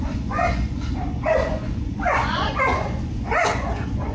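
A dog barking repeatedly while running an agility course, a string of short barks about one every two-thirds of a second.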